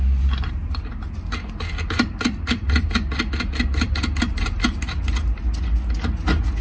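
Light metallic clicking, several clicks a second, as a steel nut is spun by hand down a threaded rod against a bearing-puller sleeve.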